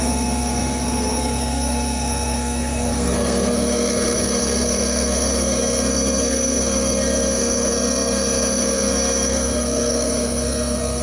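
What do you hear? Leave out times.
Clarke CNC milling machine running.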